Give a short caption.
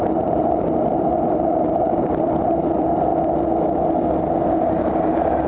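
Steady rush of wind and road rumble on a bicycle-mounted camera's microphone while riding.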